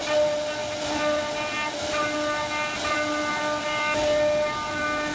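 CNC router spindle running with a steady high-pitched whine while its bit cuts a relief pattern into a wooden door panel; the higher tones shift every second or so as the bit moves through the cut, over a light hiss of cutting.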